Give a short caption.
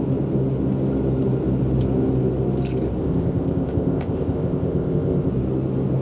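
Saab 340's General Electric CT7 turboprop engines and propellers heard from inside the cabin: a loud, steady drone with a low propeller hum as the aircraft taxis after landing.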